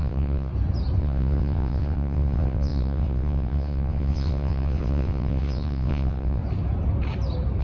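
A bird repeating a short, high call that falls in pitch, about once every second and a half, over a steady low outdoor rumble.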